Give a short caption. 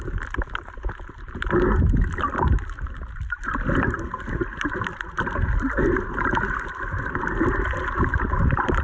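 Muffled underwater water noise: irregular sloshing and gurgling surges, heard through a camera held underwater while swimming.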